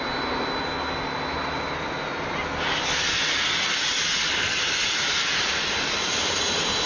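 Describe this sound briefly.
Narrow-gauge steam locomotive No. 20 moving off slowly.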